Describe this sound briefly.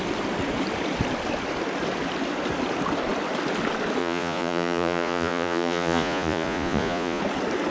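Shallow mountain stream running over rocks in riffles and small cascades.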